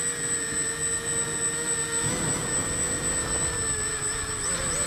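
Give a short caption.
Quadcopter's electric motors and propellers buzzing in flight, the pitch wavering up and down as the throttle changes, with a steady thin high tone over it.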